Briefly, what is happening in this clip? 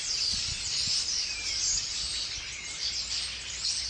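Many small birds chirping and singing, a dense run of short, high calls throughout.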